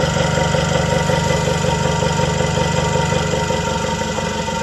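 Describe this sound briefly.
Speed-controlled Hegner Junior scroll saw running idle with no workpiece, its blade arm stroking up and down in a steady mechanical hum and rattle.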